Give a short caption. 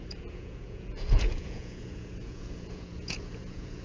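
Handling noise from a casting rod and reel as a lure is worked in: a few sharp knocks and clicks.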